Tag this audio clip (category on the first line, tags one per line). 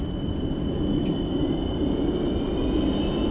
Sound effects > Vehicles
tram
vehicle